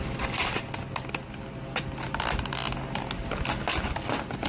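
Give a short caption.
Clear plastic package of a Helicoil thread-repair kit being opened and handled: irregular sharp clicks and crinkles of stiff plastic.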